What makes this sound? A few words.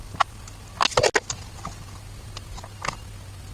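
reed plates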